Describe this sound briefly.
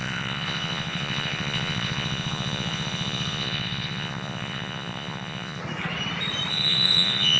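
Floodwater flowing.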